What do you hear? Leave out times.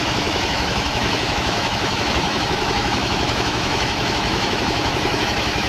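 Mobile band sawmill running steadily: its engine and band blade make an even machine noise while waru (sea hibiscus) timber is sawn into boards.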